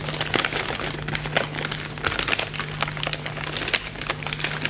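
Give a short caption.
A sheet of paper crinkling and rustling in the hands as it is folded and creased into an origami shape, with many irregular crackles. A steady low hum runs underneath.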